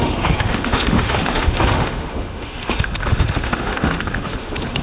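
Mountain bike clattering and rattling as it rolls down a rocky dirt trail, with many quick knocks from the wheels and frame over the rocks above a steady low rumble.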